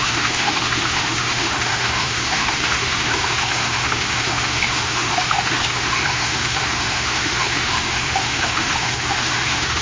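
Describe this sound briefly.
Water from dome-shaped fountain nozzles splashing steadily onto the surface of a koi pond, a continuous trickling rush, with a low steady hum underneath.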